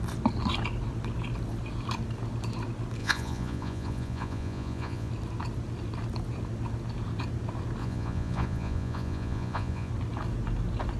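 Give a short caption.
Close-miked chewing of a steak street taco.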